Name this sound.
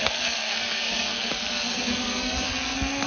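drone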